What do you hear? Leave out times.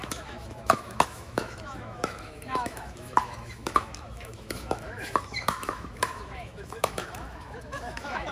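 Pickleball paddles hitting the plastic ball: sharp pops at irregular intervals, often several in quick succession during rallies, some from neighbouring courts.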